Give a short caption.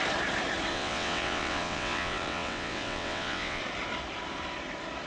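A pair of MLW diesel locomotives approaching and passing, their engines running louder as they near.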